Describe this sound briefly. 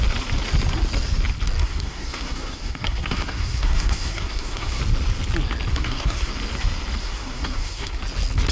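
Mountain bike descending a rocky trail: wind buffeting the camera microphone and the tyres and frame rattling over rock, with a few sharp knocks from hits on rock.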